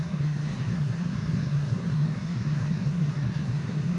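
A steady low hum with no speech over it.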